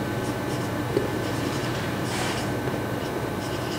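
Whiteboard marker writing on a whiteboard: a few faint, short scratching strokes as the tip is drawn across the board, the clearest a little after two seconds in.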